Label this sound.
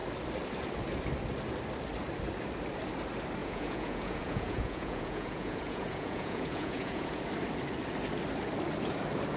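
water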